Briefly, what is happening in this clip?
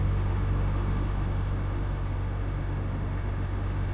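Audi RS5 Sportback's 2.9-litre twin-turbo V6 idling with a steady low hum.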